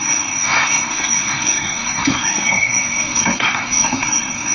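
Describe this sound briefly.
Handling noise from a Leatherman multitool and its nylon sheath: scattered clicks and knocks of the metal tool against the sheath and desk, with brief squeaks as it slides.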